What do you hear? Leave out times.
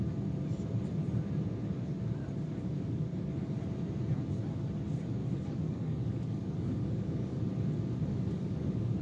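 Steady cabin noise of an Embraer E-175 jet climbing after take-off: a deep rumble of its GE CF34 turbofans and rushing air, with a couple of steady engine tones running through it.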